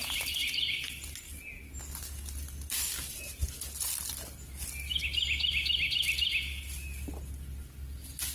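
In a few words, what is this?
songbird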